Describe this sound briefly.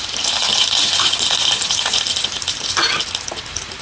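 Cumin seeds sizzling in hot oil as they are tempered.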